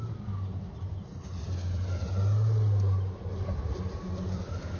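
Kobalt 80V brushless self-propelled battery lawn mower running with a low steady hum while cutting grass, and a pickup truck driving past, loudest about halfway through.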